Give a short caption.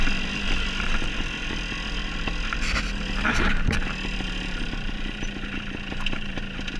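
Dirt bike engine running at low speed, revving up and down repeatedly over rocky ground.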